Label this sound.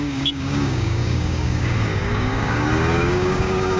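motorcycle engine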